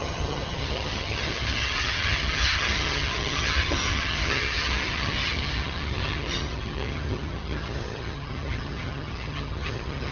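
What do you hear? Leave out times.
Rebuilt Merchant Navy class steam locomotive 35028 Clan Line working through the station.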